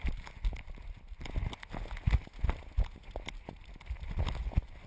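Irregular thumps and rattles of a GoPro camera strapped to a puppy, jostled as he moves about.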